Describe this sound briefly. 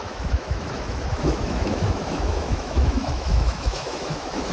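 Sea waves washing and splashing against the rocks below, with wind gusting over the microphone.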